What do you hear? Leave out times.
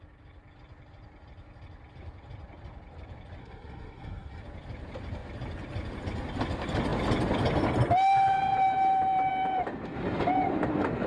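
Steam locomotive hauling coaches, growing steadily louder as it approaches.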